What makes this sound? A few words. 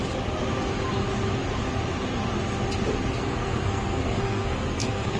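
background hum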